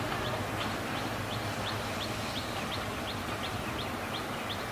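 Diesel multiple unit's engine running low and steady as the train pulls away, with a quick series of short high chirps, about two to three a second, over it.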